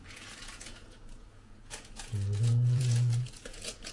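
Thin plastic film lid from a food tray crinkling faintly as it is handled, with small rustles and ticks. About two and a half seconds in, a low, steady hummed "mm" lasting about a second is the loudest sound.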